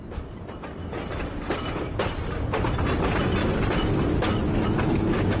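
Tram running along its street rails: a low rumble with wheels clattering and clicking over the track, fading in and growing louder over the first few seconds.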